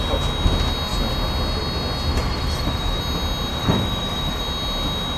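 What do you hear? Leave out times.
Electric tram running, heard from on board.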